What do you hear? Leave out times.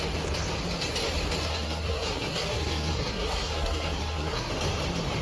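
Sri Lankan diesel passenger train running past: a steady rumble with the clickety-clack of its wheels on the rail joints.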